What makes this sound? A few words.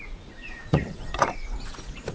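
vegetable peeler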